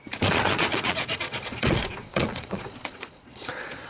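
Rubbing and rustling of someone moving close past a wooden greenhouse frame, with a sharp knock about two seconds in and a few lighter clicks after.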